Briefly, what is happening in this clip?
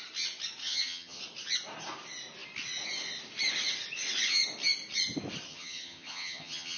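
A flock of sun conures chattering and squawking together as they feed: many short, shrill, overlapping calls, with a few low thuds now and then.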